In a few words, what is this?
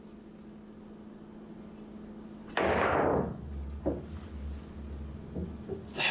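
pool balls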